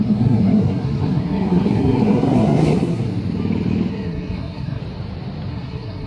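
A motor vehicle driving past. Its engine rumble builds to a peak about three seconds in and then fades away.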